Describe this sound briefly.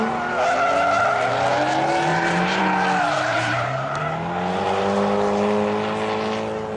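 Nissan 180SX drifting: its engine revs up and down under load while the tyres squeal and skid.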